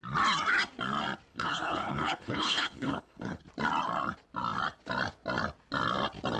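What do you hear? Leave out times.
Animal sounds edited together.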